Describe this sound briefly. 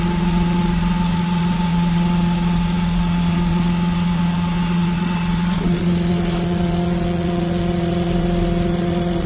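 Laser cutting machine at work on clear acrylic: a steady hum and hiss with several machine whines layered on top.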